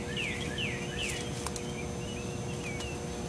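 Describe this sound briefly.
Outdoor night ambience.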